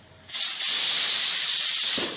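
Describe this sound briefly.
A rack of kwitis stick sky rockets going off together.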